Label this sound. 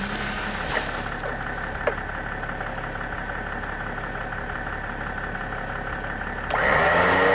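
winch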